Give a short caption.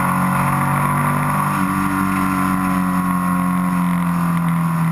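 Motorcycle engine running at cruising speed, heard from a camera mounted on the bike, its note rising and falling gently with the throttle.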